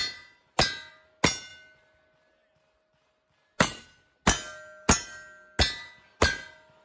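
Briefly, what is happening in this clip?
Black-powder revolver shots.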